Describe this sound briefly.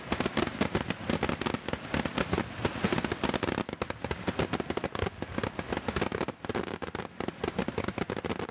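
Aerial firework shells bursting in quick, unbroken succession: a dense barrage of bangs and crackling with no pause.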